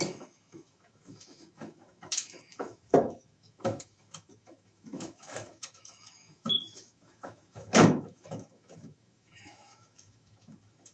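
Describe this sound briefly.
Scattered clicks, taps and rustles of electrical cable being handled and fed into an open metal breaker panel.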